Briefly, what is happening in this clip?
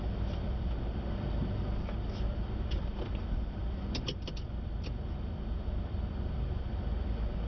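Suzuki Vitara's engine idling, heard from inside the cab.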